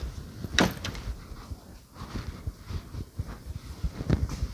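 Shoes being handled and set down on a tabletop: a sharp knock about a second in, then scattered light bumps and rustles.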